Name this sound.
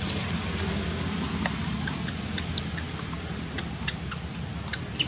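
outdoor ambience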